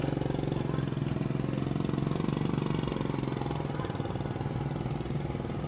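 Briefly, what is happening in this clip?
Motor vehicle engines running and passing.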